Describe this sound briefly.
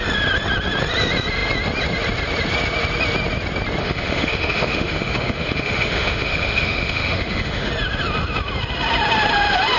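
Traxxas Summit RC truck's electric motor and drivetrain whining as it is driven across sand, the pitch rising and falling as the throttle changes, over a steady low rush.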